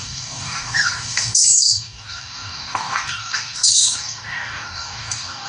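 Wild birds chirping: two short, loud, high calls about one and a half and four seconds in, with fainter chirps between them, over a steady high-pitched background chorus.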